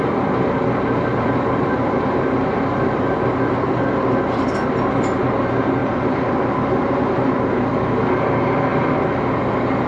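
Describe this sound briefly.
Old lathe's drive running steadily, a constant mechanical hum made of several steady tones, with a few light metallic clicks from the part and chuck being handled.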